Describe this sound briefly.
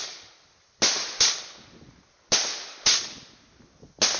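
Firework cake (battery) firing shot after shot.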